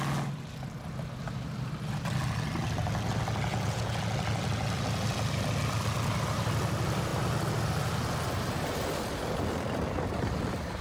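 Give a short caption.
Heavy tracked military vehicles, including an M4 Sherman tank, running on a dirt track: a loud, steady engine drone.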